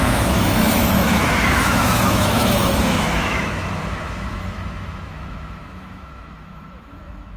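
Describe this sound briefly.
South Western Railway passenger train passing through the station at speed.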